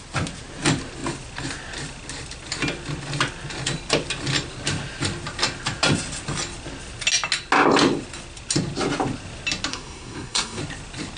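Metal clicks, scrapes and knocks as the end cover of a rotary vane vacuum pump's metal housing is unscrewed and worked loose by hand and with a small tool. There are louder clusters of clatter about seven and a half seconds in and again near the end.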